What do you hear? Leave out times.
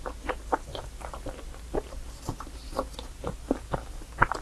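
Chewing and wet mouth smacks of a person eating dark chocolate layer cake, a dense run of short irregular clicks and smacks.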